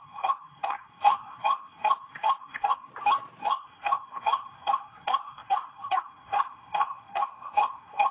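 White-breasted waterhen (ruak-ruak) calling: a fast, even string of sharp, loud call notes, about two and a half a second, repeated without a break.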